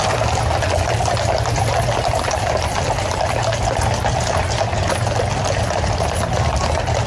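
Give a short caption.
Many shod horses of a mounted Household Cavalry column walking on a tarmac road: a continuous, overlapping clip-clop of hooves.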